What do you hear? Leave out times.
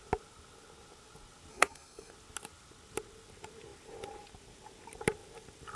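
Underwater sound from a model diving robot: a faint steady hum of its small electric drive motors.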